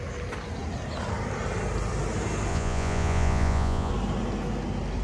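Steady outdoor background noise with a deep rumble and a dense hiss, swelling slightly and easing again.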